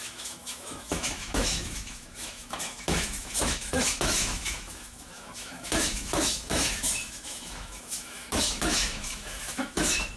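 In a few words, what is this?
punching bag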